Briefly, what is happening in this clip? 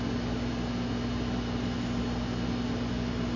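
Steady hum with an even hiss, like a fan or appliance motor running, unchanging throughout.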